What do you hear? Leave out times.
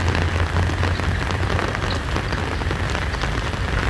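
Steady rain falling on the surface of a swollen river, an even hiss dotted with many small drop ticks.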